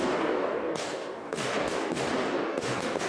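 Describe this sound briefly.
Firework battery (cake) firing silver-tail shots.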